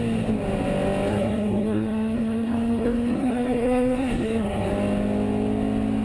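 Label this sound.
car engine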